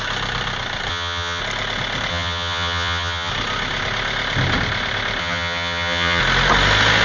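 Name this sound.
truck engine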